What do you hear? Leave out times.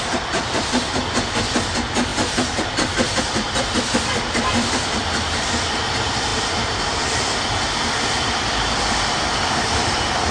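Narrow-gauge steam train running.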